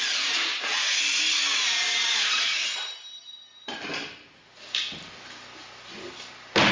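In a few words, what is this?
circular saw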